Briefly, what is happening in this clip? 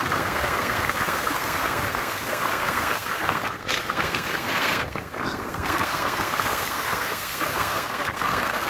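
Speedboat running at speed: a steady rush of engine and churning wake, buffeted by wind on the microphone.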